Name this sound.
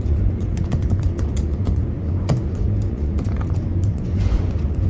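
laptop keyboard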